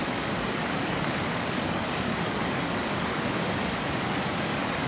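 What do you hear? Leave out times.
Monsoon-swollen river rushing over rocky rapids: a steady, unbroken rush of water.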